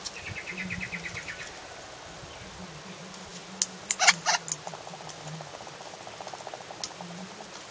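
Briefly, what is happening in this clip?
Male Australian king parrot cracking sunflower seeds in its beak and pecking seeds off a wooden rail: irregular sharp clicks and cracks, often in quick pairs or small clusters.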